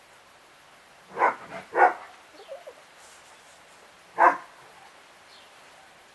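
A dog barking three times: two quick barks about a second in, then one more a couple of seconds later. Faint bird chirps sound in between.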